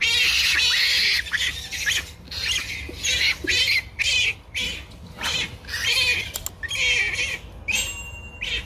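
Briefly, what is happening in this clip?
Macaques screaming during a fight, loud high-pitched cries repeated with short breaks.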